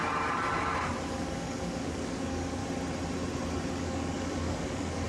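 Mori Seiki MH-63 horizontal machining center powered up and idling, giving a steady machine hum. A louder whirring hiss over the hum stops about a second in.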